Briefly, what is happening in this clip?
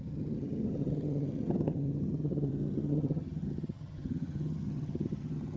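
Wind buffeting the camera microphone: an uneven low rumble that swells and falls in gusts.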